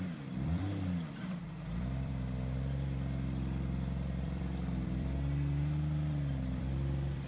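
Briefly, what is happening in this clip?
Jeep rock crawler's engine revving up and falling back over and over under load as it climbs over boulders, with a few sharp knocks along the way.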